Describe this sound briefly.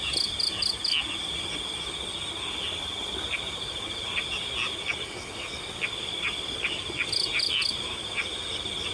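Night chorus of crickets keeping up a steady high trill.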